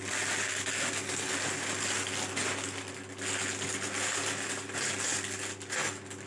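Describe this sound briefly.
Cloth and plastic packaging rustling in irregular bursts as sarees are unfolded and handled, with light clinks, over a steady low hum.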